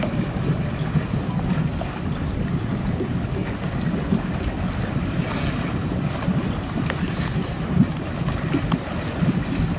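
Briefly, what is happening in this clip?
Motorboat running slowly, with wind buffeting the microphone and the wash of water, a steady low rumble throughout.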